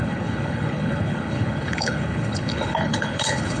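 Cooled lye solution poured from a stainless steel pitcher down a spatula into a plastic jug of soap oils: a soft, steady pouring sound, with a few light clicks in the second half.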